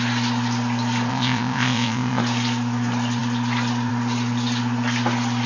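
A plastic slotted spoon stirring and scooping rice and ground beef in a skillet: light, irregular scrapes and soft clicks, over a steady low hum.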